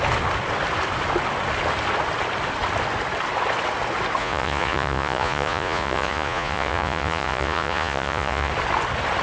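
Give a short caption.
Steady rushing of river water moving past the bank, with wind rumbling on the microphone.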